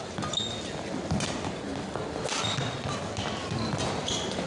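Badminton rally: several sharp hits of rackets on the shuttlecock, with short high squeaks of court shoes on the court mat and the thuds of players' footwork and lunges.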